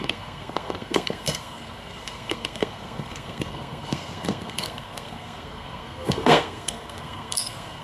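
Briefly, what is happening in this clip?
Scattered small clicks and taps of a screwdriver and metal parts on a smart door lock's handle plate.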